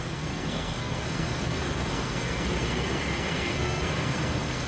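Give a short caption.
Milwaukee M12 BS 12-volt cordless compact band saw with an 18 TPI blade cutting through 40 x 40 mm hollow square steel tube with a 2 mm wall.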